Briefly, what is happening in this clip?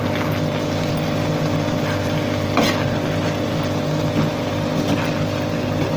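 Thick beetroot halwa simmering and sizzling in a clay pot while a spoon stirs it, with a few sharp clicks of the spoon against the pot. A steady hum runs underneath.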